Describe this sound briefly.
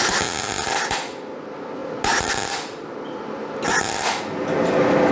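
MIG welder tack-welding thin sheet-steel roof seams.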